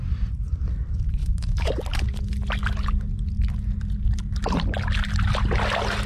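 Water splashing and sloshing in irregular bursts, heaviest about two-thirds of the way through, over a constant low rumble; a steady low hum comes in about two seconds in.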